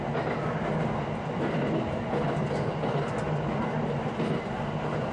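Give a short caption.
JR East 701 series electric train running at speed on narrow-gauge track, heard from inside the rear car: a steady running hum with frequent clicks of the wheels over the rails.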